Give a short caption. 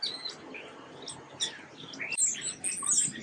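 A dense chorus of small birds chirping, many short, high chirps overlapping without a break.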